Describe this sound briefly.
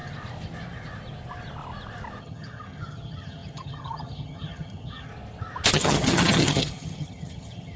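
Wild turkeys calling softly, a steady run of short calls.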